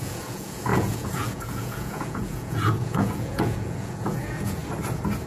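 Silicone spatula stirring sugar into water in a small metal saucepan: irregular scraping strokes and soft knocks against the pan, starting about half a second in, as the sugar is being dissolved.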